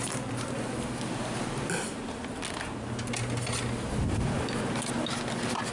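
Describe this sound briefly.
Scissors snipping the plastic packing straps on a cardboard box, with scattered sharp clicks and the rustle of the box being handled.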